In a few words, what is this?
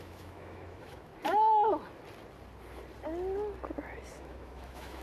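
woman's voice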